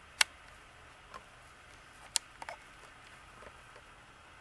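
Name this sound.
camera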